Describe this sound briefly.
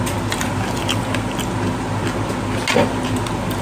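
Spoon clicking and tapping against a plate while papdi chaat is eaten: scattered small clicks.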